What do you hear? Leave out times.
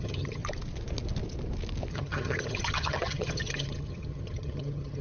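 Steady wind rumble on the microphone, with scattered crunching clicks of ice and slush around a fishing hole.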